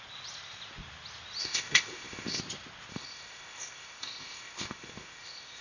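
A canister gas camping stove being set up by hand: a few sharp metallic clicks and clinks, the loudest about two seconds in. Small birds chirp now and then in the background.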